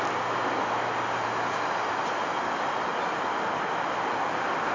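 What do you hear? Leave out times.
GO Transit bilevel commuter train rolling past: a steady rush of wheel and rail noise.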